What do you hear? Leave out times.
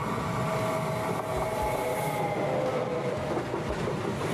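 A two-unit Renfe Alvia passenger train passing close by, a steady rumble with its wheels knocking rhythmically over the rail joints.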